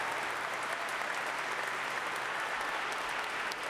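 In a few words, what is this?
audience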